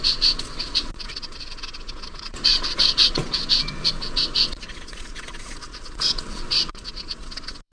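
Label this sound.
scratching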